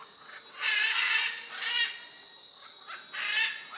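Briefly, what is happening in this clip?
A flock of red-and-green and blue-and-yellow macaws giving harsh squawks.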